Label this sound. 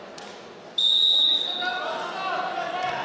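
whistle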